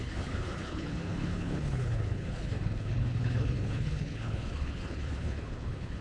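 A motor vehicle passing close by on a city street, its engine growing louder to a peak about two and a half to three and a half seconds in, then fading, over general traffic noise.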